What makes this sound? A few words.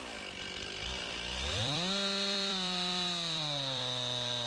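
pole saw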